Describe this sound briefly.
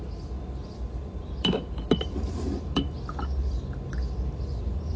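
A paintbrush clinks against a glass rinse-water jar.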